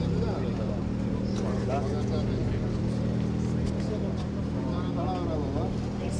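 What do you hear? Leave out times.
A car engine idling steadily.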